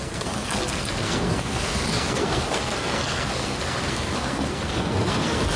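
Sea waves washing against the base of a shore rock, with wind buffeting the microphone; the low rumble of the wash swells louder a little before the end.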